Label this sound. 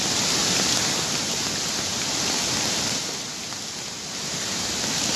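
rain and river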